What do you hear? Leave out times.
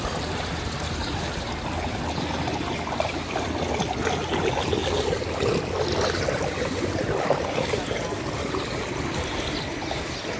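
Swimming pool water running and trickling.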